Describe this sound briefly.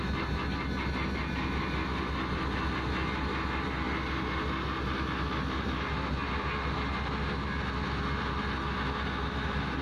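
Heavy machinery running steadily.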